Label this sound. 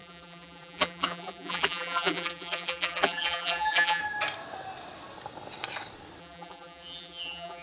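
rooster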